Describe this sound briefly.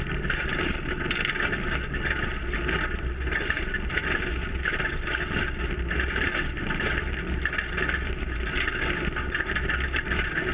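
Long-travel Ford Raptor prerunner truck driving over desert dirt, heard from a camera mounted on it: steady engine and road noise with many small knocks and rattles.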